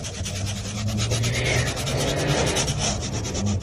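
Black Sharpie marker scribbling on paper, faint and rapid, with many quick short strokes as a small circle is filled in solid black.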